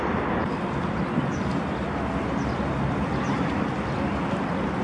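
Steady outdoor background rush, with a few faint short high chirps scattered through it.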